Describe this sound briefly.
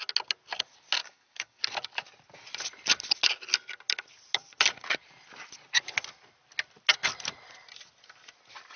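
Flat-blade screwdriver clicking and scraping against the small metal retaining clip on a brake pedal bracket as it is pried out. The clicks come sharp and irregular, in clusters.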